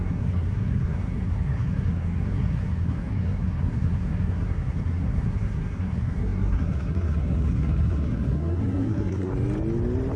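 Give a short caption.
2018 Honda Africa Twin Adventure Sport's 998 cc parallel-twin engine. It drops in pitch as the bike slows.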